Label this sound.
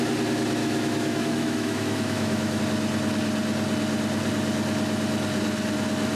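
car engine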